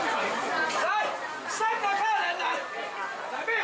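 Several people talking over one another in a large, echoing indoor hall.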